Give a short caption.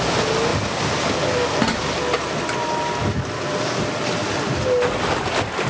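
Rough sea breaking and rushing along the side of a sailboat under way in a strong breeze, with wind buffeting the microphone.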